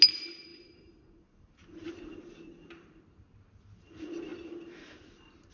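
A sharp metallic clink right at the start. Then a gooseneck trailer's bare hub and brake drum is spun by hand three times, each spin a low whirr of about a second on its tapered wheel bearings: a check of the bearing preload just set on the hub nut.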